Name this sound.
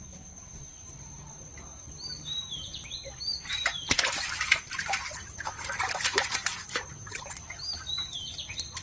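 fish splashing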